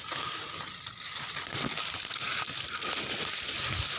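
Dry leaves and twigs rustling and crackling as brush is pushed aside by hand, louder from about two seconds in.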